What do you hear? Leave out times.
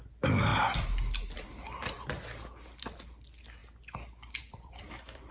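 A man eating close to the microphone: a couple of sharp clicks.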